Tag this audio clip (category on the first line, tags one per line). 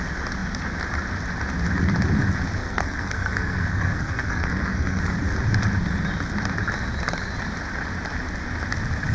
Soundscapes > Nature
sound-installation
field-recording
data-to-sound
natural-soundscape
soundscape
alice-holt-forest
nature
phenological-recording
raspberry-pi
weather-data
Dendrophone
artistic-intervention
modified-soundscape